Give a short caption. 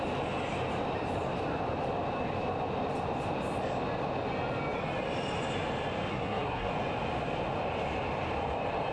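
Interior of a Nanchang Metro Line 2 subway car running through a tunnel: a steady, loud rumble of wheels on rail and running gear, heard from inside the car.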